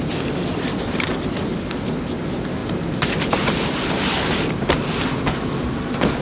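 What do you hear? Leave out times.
Sparse sharp clicks and knocks over a low steady hum.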